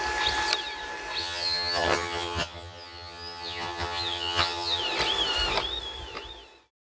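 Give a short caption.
Hydraulic Atlas humanoid robot running on grass: a steady mechanical whine with thuds of its feet striking the ground.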